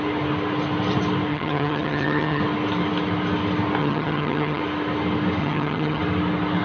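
A halved onion rubbed over an oiled non-stick dosa pan, making a steady low rubbing, hissing noise that stops just before the end, over a constant background hum.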